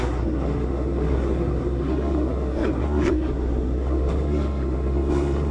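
TVS Jupiter scooter's single-cylinder engine running steadily under load as it climbs a steep, rough mountain road, with wind and road noise over it and a couple of sharp knocks. The sound cuts off suddenly just before the end.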